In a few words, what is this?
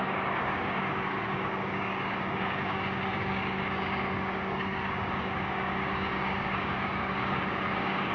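machinery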